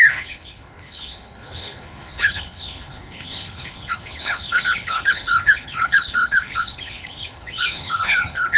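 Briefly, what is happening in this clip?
Male whiteface cockatiel singing: short whistled chirps and quick warbled runs of notes.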